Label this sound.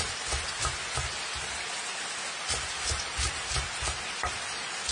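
rain, knife chopping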